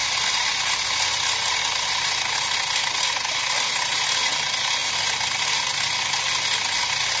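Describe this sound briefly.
Milling machine running, its small end mill cutting into the steel front sight of an Imbel MD6 pistol slide to make a hole for a fiber-optic insert. A steady mechanical whir with a high, hissing cutting noise that holds level throughout.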